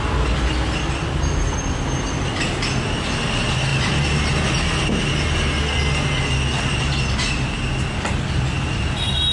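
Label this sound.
background rumble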